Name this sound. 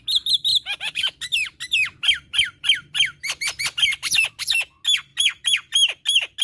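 myna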